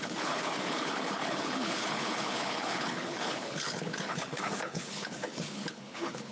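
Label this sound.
sewing machine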